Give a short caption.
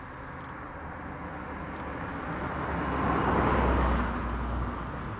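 A road vehicle passing by.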